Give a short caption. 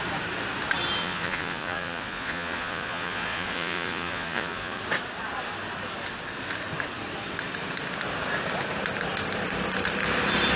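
Outdoor street ambience: a steady hum of passing traffic with the occasional toot of a horn, people's voices in the background, and scattered small clicks and knocks.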